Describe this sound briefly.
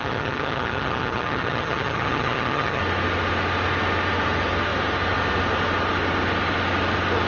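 Diesel tractor engines running in a steady low drone that grows louder as the lit-up tractors approach.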